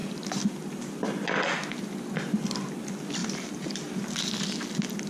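Handling noises of a pufferfish being cut and pulled apart on a wooden cutting board: scattered small clicks and knocks of the knife and hands, with one louder knocking rustle about one and a half seconds in, over a steady low hum.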